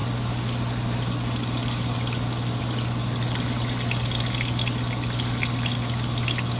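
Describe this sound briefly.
Aquarium water trickling steadily over a constant low hum, as from a running tank filter and its pump.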